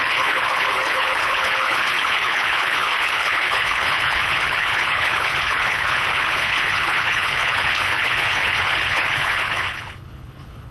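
Audience applauding steadily; the applause cuts off abruptly about nine and a half seconds in.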